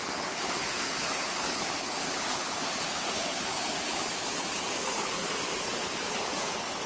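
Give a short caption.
Steady rush of water from the Hirikatu Oya stream at the Nonpareil Estate waterfall, pouring over rocks.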